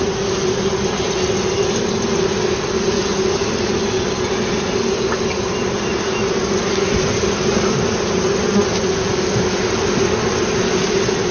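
Honeybee colony in an open hive roaring, a steady, unbroken hum of many wingbeats. The beekeeper takes the roar as the sign that the queen is on that side of the hive.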